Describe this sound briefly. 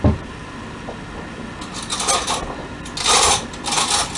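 Kitchen clatter: dishes and utensils knocking and clinking on a counter as ingredients are gathered.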